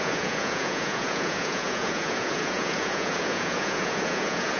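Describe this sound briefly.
Heavy rain falling steadily on a road and tiled pavement, a dense even hiss.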